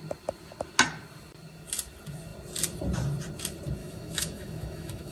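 Peeled bananas being broken apart by hand over a glass mixing bowl: a scattered series of small sharp clicks and soft squishes as the fruit snaps and the pieces drop in. The loudest click comes about half a second in.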